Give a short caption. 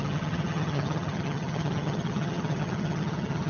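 An engine running steadily, a loud low drone that holds one pitch throughout.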